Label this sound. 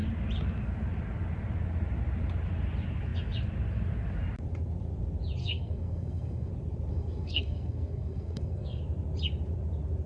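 chipmunk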